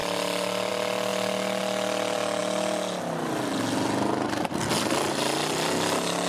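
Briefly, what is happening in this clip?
Demolition derby car engines revving hard, their pitch climbing and falling over and over as the cars back up and ram one another.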